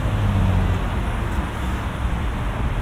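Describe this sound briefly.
Steady town-street ambience: a low, wavering rumble under an even hiss.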